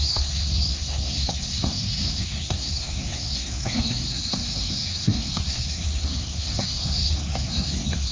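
Insects chirping in a steady high chorus over a low outdoor rumble. A few light clicks and one sharp knock just past halfway.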